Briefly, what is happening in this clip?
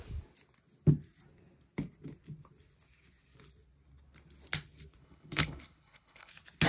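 Clear plastic wrapping being torn and crinkled off board-game components, mixed with scattered taps and scrapes of cardboard and plastic pieces being handled.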